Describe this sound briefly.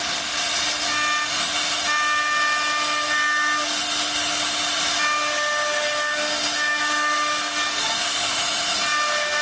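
CNC router spindle running and carving a wood panel: a steady whine over a loud cutting hiss.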